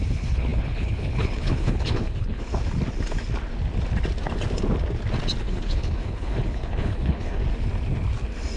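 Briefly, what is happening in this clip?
Wind rushing over the microphone of a mountain bike riding downhill on a dirt trail, with tyre rumble and scattered clicks and rattles from the bike.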